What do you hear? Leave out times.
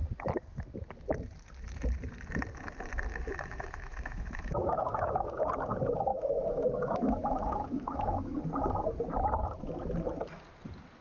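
Underwater recording among California sea lions: a low rumble of water moving against the camera, with clicks.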